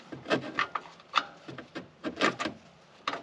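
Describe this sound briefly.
Box-end wrench turning a nut on a car's sway bar mounting in short strokes: a run of irregular clicks and scrapes of steel on steel.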